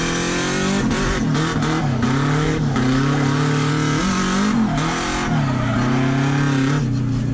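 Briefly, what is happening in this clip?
Drift car's engine heard from inside the cabin, revving up and down over and over as the throttle is worked through the slides, with tyres squealing.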